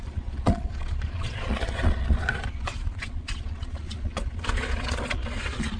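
Shallow water splashing and sloshing as a stick is pushed and poked through it among wet leaves and debris, with scattered taps and knocks, the sharpest about half a second in, over a steady low rumble.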